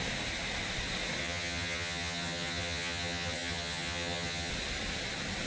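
Steady rush of a waterfall: an even hiss of falling water with no change in level.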